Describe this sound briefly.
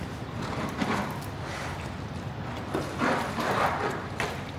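Water splashing as a polar bear cub paddles in a pool and pushes a floating ball around.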